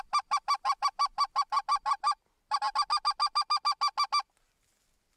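Goose call blown in rapid, evenly spaced clucks, about six a second, in two runs with a short break between them; the second run stops a little before the end.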